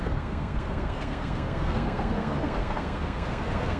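Wind blowing on the microphone: a steady low rush with no distinct events.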